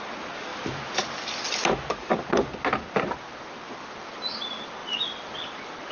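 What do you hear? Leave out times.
Hand tools being handled on a wooden worktable.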